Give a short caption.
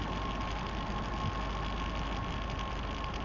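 Motorcycle running steadily on the move, with wind rumbling on the microphone and a steady high hum.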